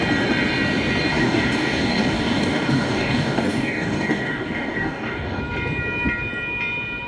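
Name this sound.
freight train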